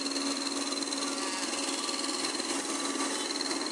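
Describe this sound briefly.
Engines of asphalt-paving machines, including a Case road roller, running with a steady drone and a constant hum.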